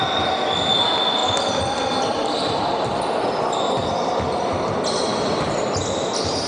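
Live basketball play on a hardwood court: the ball bouncing as it is dribbled, and sneakers squeaking on the floor in short high chirps. Indistinct voices of players and spectators echo in the background.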